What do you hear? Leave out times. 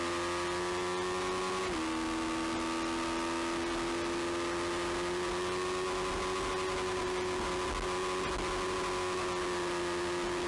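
A 300 Supersport-class racing motorcycle's engine at high revs under hard throttle, with wind noise over the microphone.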